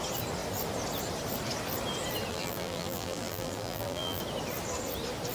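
Steady outdoor nature ambience with a few faint, short bird chirps.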